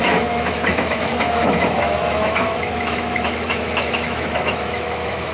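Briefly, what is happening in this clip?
Doosan DX140 excavator's diesel engine running with its hydraulics being worked as the boom and grapple move, a steady whine over the engine.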